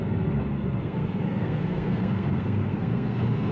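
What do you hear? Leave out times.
Steady low rumble of background noise, even throughout, with a few faint ticks.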